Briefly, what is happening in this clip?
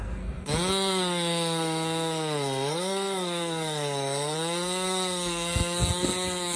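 Solo 681XS two-stroke chainsaw cutting through a large log at full throttle, its pitch sagging and recovering as the chain loads up in the wood.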